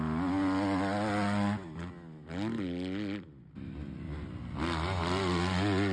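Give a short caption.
Motocross dirt bike engine revving hard around a track, its pitch climbing and falling again and again with throttle and gear changes.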